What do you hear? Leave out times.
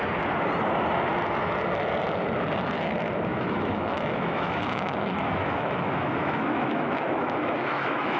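F-22 Raptor's twin Pratt & Whitney F119 turbofan engines at high power during display manoeuvres overhead: loud, continuous jet noise that swells and shifts in tone as the aircraft turns.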